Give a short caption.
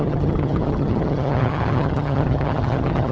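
Wind rushing over a microphone moving at road speed alongside racing cyclists: a loud, steady rush and rumble, with no other clear sound standing out.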